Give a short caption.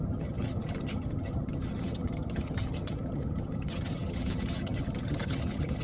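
Steady low rumble of a parked car idling, heard from inside the cabin.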